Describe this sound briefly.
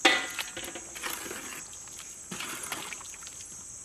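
A steel ladle stirring a large pot of boiling gravy, with a few scattered clicks.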